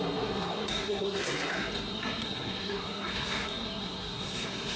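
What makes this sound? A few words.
quenching steel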